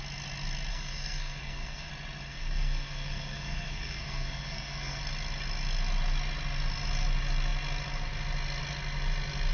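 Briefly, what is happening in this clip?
John Deere 6120 tractor's diesel engine running steadily while pulling a three-furrow plough.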